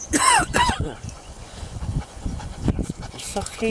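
Strong wind buffeting the microphone, a steady low rumble. About half a second in come two short, high calls that fall in pitch, and a brief steady pitched sound follows near the end.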